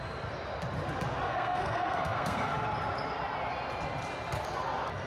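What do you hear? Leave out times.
Volleyballs being struck and bouncing off a hardwood gym floor across several courts, scattered knocks throughout.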